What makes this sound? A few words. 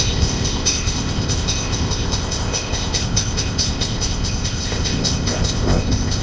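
train horn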